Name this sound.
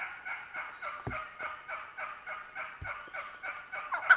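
turkey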